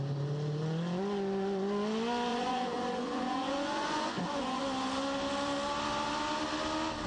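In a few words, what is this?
race car engine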